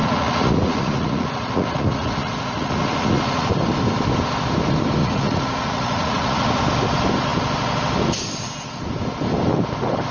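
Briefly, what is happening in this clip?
Mack E7 12.0-litre inline-six turbo diesel of a heavy truck running steadily, with a steady high whine over the engine.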